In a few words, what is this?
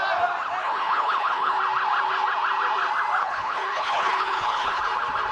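siren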